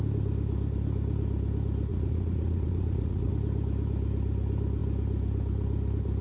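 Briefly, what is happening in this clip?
2003 Mitsubishi Lancer Evolution VIII's turbocharged 2.0-litre 4G63 inline-four idling steadily, through a catless 3-inch turbo-back RK titanium exhaust, with GSC S1 camshafts.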